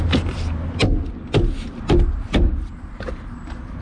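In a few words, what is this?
car trim panel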